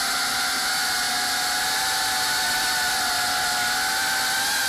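iFlight Cinelog 35 cinewhoop's brushless motors and ducted 3.5-inch propellers whining loudly, heard from the camera on board: a steady high buzz that holds near one pitch, wavering slightly with the throttle.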